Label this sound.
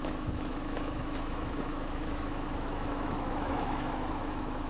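car exhaust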